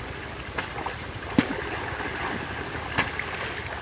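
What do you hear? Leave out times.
Shallow river water flowing steadily.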